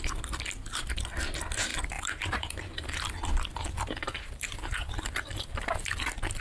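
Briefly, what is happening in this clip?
Close-miked chewing and wet mouth sounds of a person eating stir-fried seafood flat rice noodles (kwetiau), with many small clicks and a few louder crunches scattered through, over a faint low hum.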